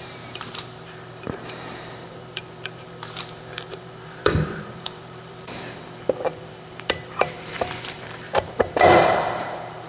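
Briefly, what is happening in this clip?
Small metal engine parts clicking and clinking as gears and shafts are handled and set into an aluminium motorcycle crankcase half.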